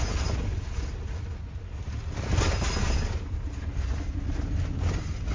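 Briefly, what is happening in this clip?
Sprinter-based motorhome driving over a very rough gravel road: a heavy, constant rumble of tyres and suspension, with steady rattling and knocking from the body and loose contents being shaken about.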